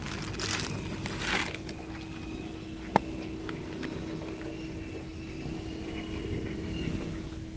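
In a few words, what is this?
mechanical hum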